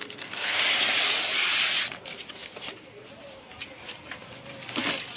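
Packaging being pulled out of a cardboard box: the bagged recorder and its foam end pieces slide out with a rough rubbing hiss lasting about a second and a half. Light rustling and crinkling of plastic and foam follows, with a few more rustles near the end.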